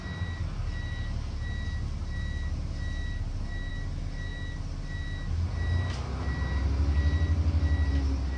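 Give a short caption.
Diesel engine of a Plaxton President double-decker bus running.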